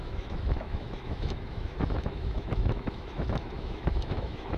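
Wind buffeting a bike-mounted camera's microphone while riding, a loud steady rumble, with irregular sharp knocks and rattles from the camera and bike over the road surface.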